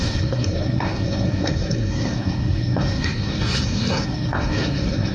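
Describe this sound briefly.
Wooden spoon stirring boiled eggs and potato chunks through a thick masala in a metal pot, quietly, with a few sharp knocks of the spoon against the pot.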